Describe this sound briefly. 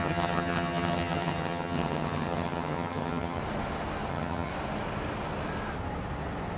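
City buses running and moving off, with street traffic behind.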